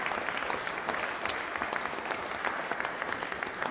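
Audience applauding, dense steady clapping that eases off near the end.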